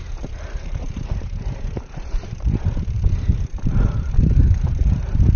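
A mountain bike being pushed uphill on foot over a loose dirt and gravel trail: footsteps and tyres crunching on the dirt, with low, uneven knocks and rumble that grow louder over the second half.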